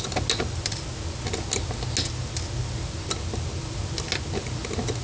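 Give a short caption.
Flush cutters snipping the excess component leads on the back of a soldered circuit board: about a dozen sharp clicks at irregular intervals, two of them louder than the rest.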